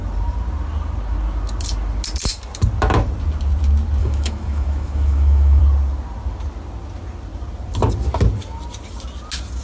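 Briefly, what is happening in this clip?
Scattered sharp clicks and snaps of hand tools and wire being handled on a wooden bench, including a crimping tool pressing a ferrule onto a wire.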